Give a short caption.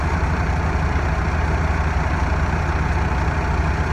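Backhoe loader's diesel engine idling steadily, with a few faint ticks over it.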